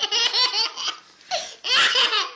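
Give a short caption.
Baby laughing hard in two bursts of rapid, high-pitched laughter.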